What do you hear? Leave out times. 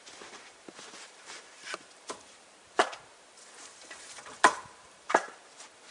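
Split firewood logs knocking together in a string of irregular sharp wooden clunks as they are pulled one by one from a stacked woodpile and gathered into an armload.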